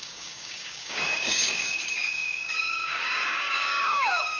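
Shower spray hissing, then a woman's long, high scream that begins about a second in and bends downward near the end, from a film soundtrack.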